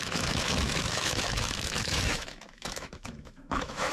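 Clear plastic bag crinkling as a leather knife sheath is pulled out of it: dense crinkling for about two and a half seconds, a short lull with a few small clicks, then another burst near the end.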